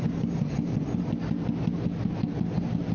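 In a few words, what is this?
motor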